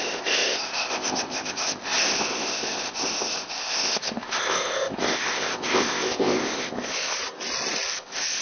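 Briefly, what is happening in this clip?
Wood being turned on a large lathe: a steady scraping hiss of a tool against the spinning wood, broken by many short clicks.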